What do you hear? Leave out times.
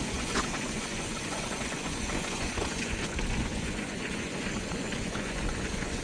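Mountain bike rolling down a rough gravel and stone track.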